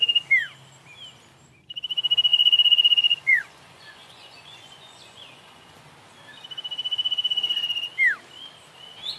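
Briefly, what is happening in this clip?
Bird calling.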